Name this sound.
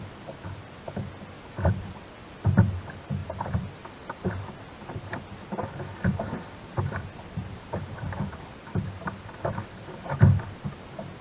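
kayak hull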